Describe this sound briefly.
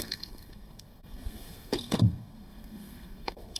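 Close handling noises of fishing tackle being rigged.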